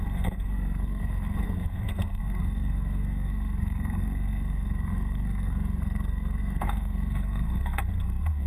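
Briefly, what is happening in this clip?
Snowmobile engine idling steadily, heard up close from the machine itself.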